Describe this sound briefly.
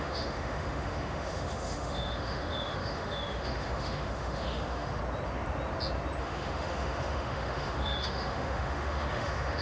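Small birds chirping and calling in short, high notes scattered throughout, over a steady low rumble.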